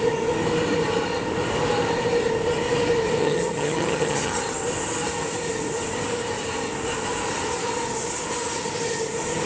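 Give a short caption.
ICE 3 high-speed electric train passing close by at speed.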